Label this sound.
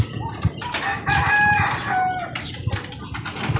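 rooster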